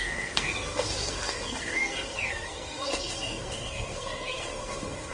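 Small birds chirping and calling in short notes and quick slides over steady outdoor background noise, with a few faint clicks.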